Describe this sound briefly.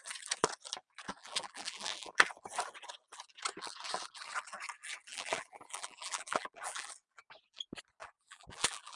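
Latex balloons being handled, twisted and pushed into place: irregular rubbing, scraping and crinkling of rubber.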